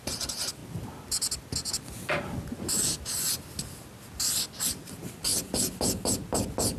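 Felt-tip marker drawing on flip-chart paper: scratchy pen strokes of varying length, turning into a quick run of short strokes in the last few seconds.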